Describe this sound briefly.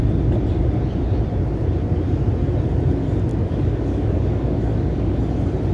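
Steady low rumble and road noise of a moving vehicle, heard from inside it.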